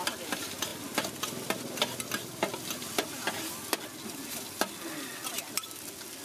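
Metal spatula scraping and clacking against a large steel wok at irregular strikes, a few a second, as instant noodles and vegetables are stir-fried in hot oil, with a steady sizzle underneath.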